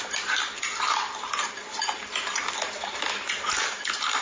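Close-up eating sounds of small raw crabs being bitten and pulled apart: irregular sharp clicks and crunching of the shells.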